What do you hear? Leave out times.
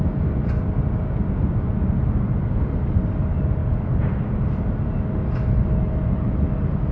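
Steady low machinery rumble with a faint steady whine, broken by a few sharp knocks and clanks.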